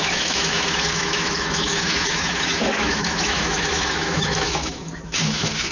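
Kitchen faucet running into a stainless-steel sink while okra pods are rinsed by hand under the stream, water splashing off them. The tap is shut off near the end.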